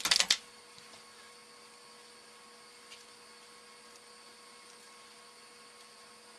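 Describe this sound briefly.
Sharp clicks and knocks of an old plastic telephone handset being handled as its cover is worked back on.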